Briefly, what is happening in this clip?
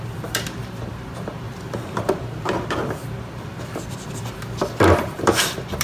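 Lidded plastic box of a Trixie Activity Poker Box dog puzzle being nosed and pushed by a dog across its plastic tray: scattered light knocks and scraping.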